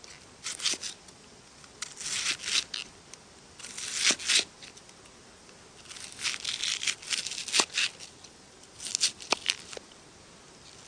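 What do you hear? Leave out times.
Large knife cutting a raw onion on a wooden log-slice board: crisp, crunchy cuts in quick runs.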